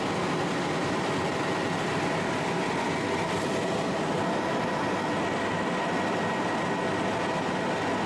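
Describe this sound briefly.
Bell 206L4 LongRanger turbine helicopter in cruise, heard from inside the cockpit: a steady rush of rotor, engine and airflow noise with a few steady whining tones riding on it.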